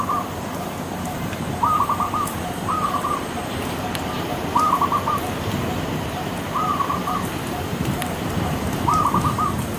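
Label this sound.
dove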